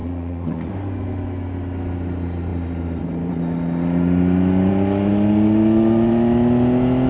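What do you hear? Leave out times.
2024 Yamaha Tracer 9 GT's 890 cc inline-three on the stock exhaust, heard from the rider's seat. The engine climbs in revs.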